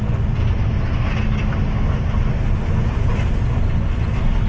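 Sand-laden lorry driving along at speed, its diesel engine and road noise forming a steady, loud, low rumble.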